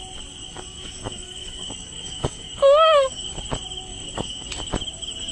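Crickets trilling steadily, with scattered faint clicks and one short call that rises then falls about two and a half seconds in, the loudest sound.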